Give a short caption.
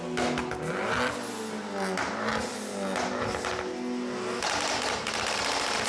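Abarth 595 Competizione's turbocharged four-cylinder engine revving hard, its exhaust crackling with rapid pops and bangs between the rising and falling revs.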